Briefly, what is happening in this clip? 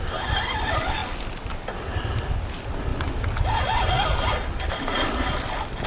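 Water lapping against the hull of an inflatable boat, with the light ticking and whirring of a spinning reel being wound in on a lure retrieve.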